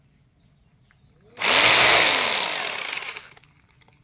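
Ingco 1050 W rotary hammer drilling into a stone in one short burst: it starts suddenly about one and a half seconds in, its motor pitch rises and then falls, and it fades away over about two seconds as the motor winds down.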